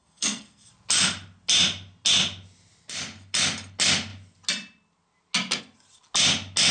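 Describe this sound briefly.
Small hammer striking copper tube rivets against a steel anvil to flare and set them through the wooden handle scales of a cleaver: sharp metallic taps in short groups.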